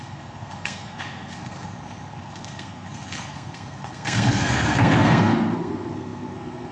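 A large round steel-wire grill grate rattles as it is tipped down, then lands flat on a workbench with a loud metallic clash about five seconds in, its rim and wires ringing and dying away over about a second. A few light clicks of the wires come before it.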